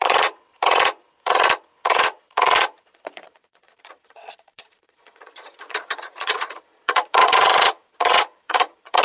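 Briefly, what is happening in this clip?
Claw hammer driving small nails through thin lauan plywood strips into the wooden roof framing.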